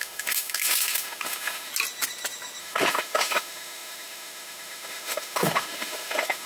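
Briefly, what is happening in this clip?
Firewood being split into kindling.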